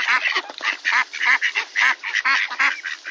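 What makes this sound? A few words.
duck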